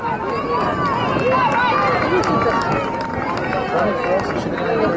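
Many overlapping voices chattering and calling out at once, a crowd of spectators and players, with no single voice standing out.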